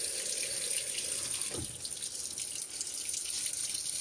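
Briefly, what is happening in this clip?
Panasonic 16 kg top-load washing machine agitating: the motor hums in short on-off strokes as the water and clothes slosh.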